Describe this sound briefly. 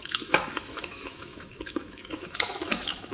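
Chopsticks and spoons clicking and scraping on ceramic bowls and plates, with wet eating and slurping sounds from several people at a meal.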